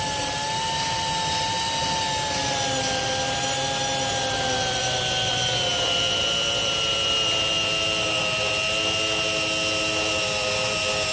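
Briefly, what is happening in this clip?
Pneumatic angle grinder with a tungsten-alloy milling disc cutting metal: a loud, steady high whine that sinks slowly in pitch as the disc bites and the tool comes under load.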